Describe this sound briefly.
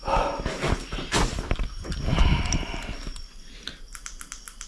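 Footsteps and rustling over a debris-strewn floor.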